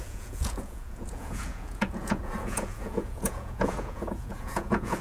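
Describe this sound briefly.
Hand socket ratchet clicking in short runs as it works the upper mounting bolts of a car's rear shock absorber, mixed with knocks of tools against metal.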